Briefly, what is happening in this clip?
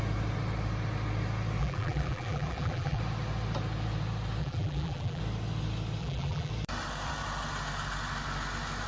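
Zetor Forterra 140 HSX tractor's four-cylinder diesel engine running steadily while it pulls a log-loaded forestry trailer.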